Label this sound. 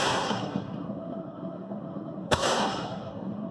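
air rifle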